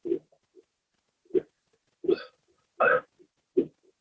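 Five short throaty bursts from a person, a little under a second apart, like hiccups or burps.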